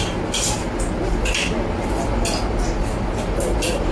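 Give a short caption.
Chopsticks and eating utensils clicking and scraping against ceramic bowls and plates during a meal: a dozen or so light, irregular clicks.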